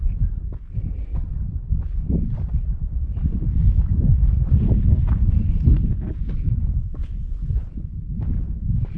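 Footsteps of a person walking at a steady pace on a dry dirt footpath, about two steps a second, over a steady low rumble.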